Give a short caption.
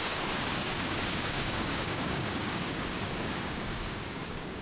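Ocean surf breaking on a beach of volcanic boulders and pebbles.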